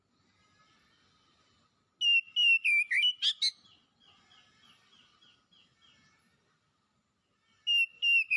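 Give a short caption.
Oriental magpie-robin singing.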